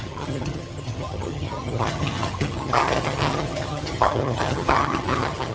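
Bowling alley: a steady low rumble of balls rolling on the lanes. From about two seconds in, bowling pins clatter sharply several times as balls hit the racks.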